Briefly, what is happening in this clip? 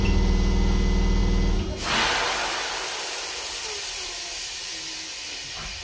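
Stopped electric train.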